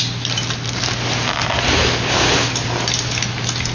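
Hands handling a fireplace blower's speed control and its wiring: a sharp click just after the start, then scattered small clicks and rustling.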